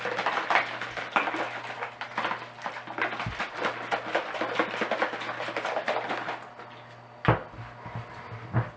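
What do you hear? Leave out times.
Water sloshing inside a plastic shaker bottle as it is shaken hard, with a small plastic salt and pepper shaker tumbling around in the water.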